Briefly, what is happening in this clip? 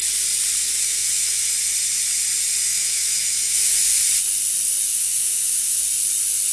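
High-voltage corona discharge from a 3 kV flyback driver: a steady sizzling hiss with faint crackles over a low electrical hum.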